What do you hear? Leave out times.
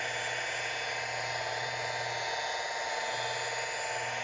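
Rotary polisher with a wool pad starting up.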